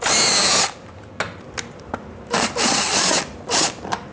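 Cordless drill-driver with a 4 mm Allen bit whirring in a short burst, backing out an air filter cover screw. A few light clicks and two more short bursts of tool and handling noise follow.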